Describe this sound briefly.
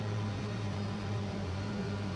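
Heavy diesel engine of a self-propelled forage harvester running steadily at constant working speed, a low even hum with no change in pitch.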